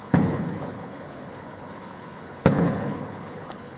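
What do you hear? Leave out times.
Aerial firework shells bursting one after another.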